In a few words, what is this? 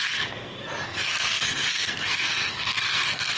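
gear motor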